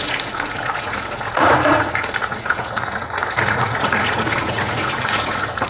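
Milk being poured from a steel mug into a pan of rice cooking in milk, splashing and bubbling, with one sharp knock about a second in.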